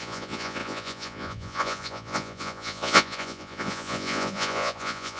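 Plastic packaging crinkling and rustling with irregular sharp crackles as a package is handled and opened, the loudest crackle about three seconds in.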